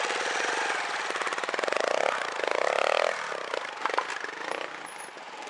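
Trials motorcycle engine running with quick throttle blips: two short revs, rising and falling, in the middle, a couple of sharp knocks just after, then quieter running.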